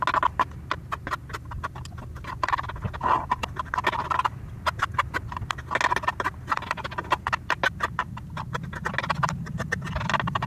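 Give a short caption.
Knife chopping peeled boiled eggs on a plastic cutting board: faint, quick, irregular taps of the blade against the board.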